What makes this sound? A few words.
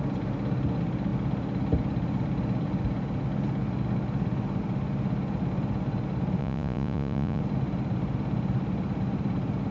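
room tone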